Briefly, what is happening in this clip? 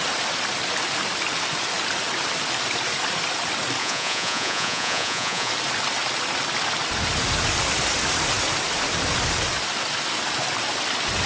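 Steady rush of running water, like a stream or falling water.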